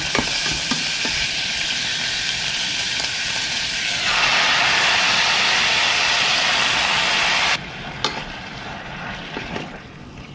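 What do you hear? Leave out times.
Ingredients for Korean seaweed soup (miyeokguk) sizzling in hot oil in the pot as they are sautéed and stirred.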